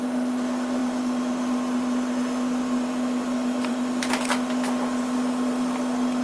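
Steady electrical hum and hiss of recording background noise, with a quick cluster of faint clicks about two-thirds of the way through and one more a moment later.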